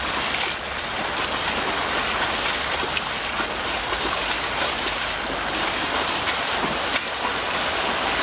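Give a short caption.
Floodwater rushing through a street in a steady, loud rush of churning water.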